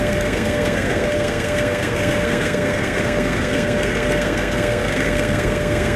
Gyé-sur-Seine, France - Vineyard
If you think vineyard is pastoral, it's only on the photos. This is the real soundscape of this kind of landscape : enormous air-conditioning systems and big noise everywhere. Here, it's a walk near a shed.
1 August